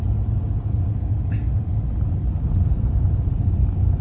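Cabin noise of a moving vehicle on pavement: a steady low rumble of engine and tyres.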